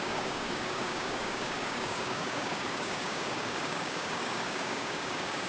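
Small waterfall and stream, water running and splashing over rocks in a steady, even rush.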